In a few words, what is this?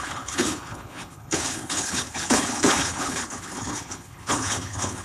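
chair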